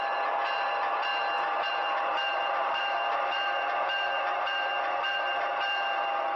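DCC sound decoder of an HO-scale Broadway Limited PRR P5a boxcab electric locomotive model playing a steady electric-locomotive running sound, a hum of several held tones with faint regular ticks, through the model's small onboard speaker. The sound dips briefly shortly before the end.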